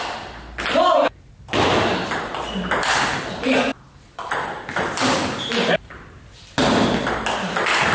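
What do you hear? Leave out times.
Table tennis ball in play: a rapid series of sharp clicks as the celluloid ball is struck by rubber paddles and bounces on the table, point after point.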